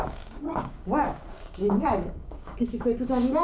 Escalpade school is a place intended for children who have intellectual disability, learning disability and physical deficiency. This school do Bobath NDT re-education (Neuro Developpemental Treatment).
This recording is a time of course. Children have to draw a bridge and some other have to build a bridge with legos.
Ottignies-Louvain-la-Neuve, Belgium, 24 March 2016